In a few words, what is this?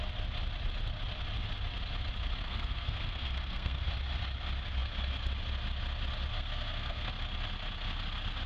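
bus engine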